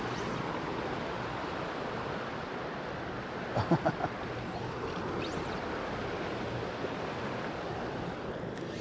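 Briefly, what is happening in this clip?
Steady rushing of flowing river water.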